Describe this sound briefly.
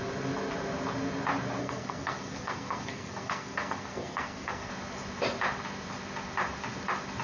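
Light, irregular clicks and taps from a hand and small tool working on a radio-controlled monster truck's plastic chassis.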